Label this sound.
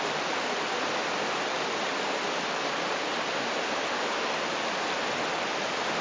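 river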